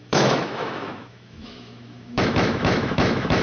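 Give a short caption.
Gunshots: three single shots.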